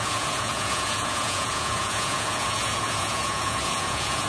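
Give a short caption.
Automatic sawmill line with twin vertical band saws running: a steady, even mechanical noise with a constant tone in it.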